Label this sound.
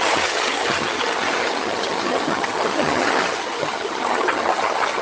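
lake waves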